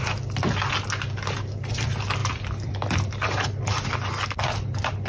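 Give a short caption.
Cooked crab being eaten.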